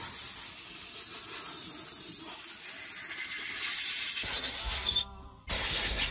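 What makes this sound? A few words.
spray nozzle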